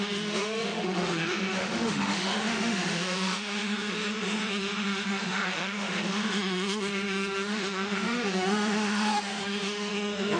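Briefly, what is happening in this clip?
Several two-stroke motocross bikes racing, their engines revving up and down with throttle and gear changes, over a steady low drone.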